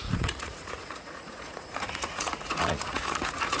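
A stiff plastic blister pack holding a ratchet handle and bit set being handled, giving a run of irregular light clicks and crinkles.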